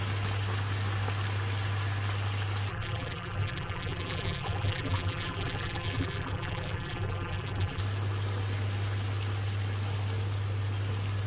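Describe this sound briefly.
Boiled peanuts deep-frying in hot oil in a frying pan: a steady sizzle that gradually softens as the freshly added wet peanuts settle in the oil.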